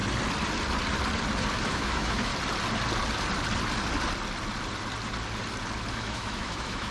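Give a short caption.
Water from a strong-flowing spring running and splashing out of an outlet into a concrete basin.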